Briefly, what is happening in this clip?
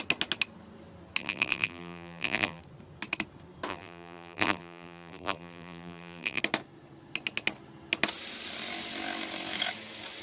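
A steel wood chisel is struck in quick runs of sharp taps as it cuts into a block of wood.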